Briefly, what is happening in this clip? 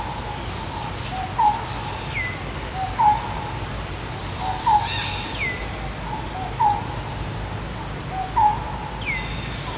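Forest ambience of bird calls.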